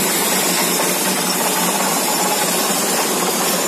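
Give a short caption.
Borewell drilling rig at work: its engine and drilling gear make a loud, steady mechanical din with a strong hiss.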